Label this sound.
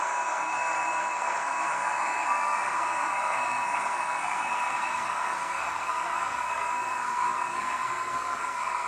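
model locomotive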